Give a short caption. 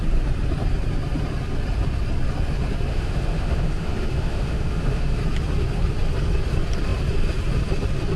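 Steady low rumble of an airliner cabin in flight, the drone of the engines and the air rushing past.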